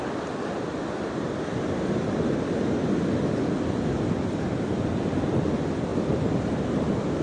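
Ocean surf washing in on a flat sandy beach, a steady rush that grows a little louder about two seconds in, with wind buffeting the microphone.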